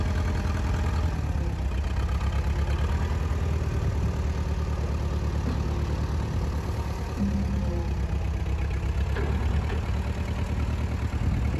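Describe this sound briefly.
Allis-Chalmers WD45 tractor engine running steadily, its speed shifting up and down as the Allied front loader's bucket is raised and the tractor is driven off.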